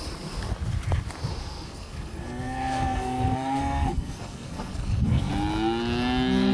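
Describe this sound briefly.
Hereford bull bellowing.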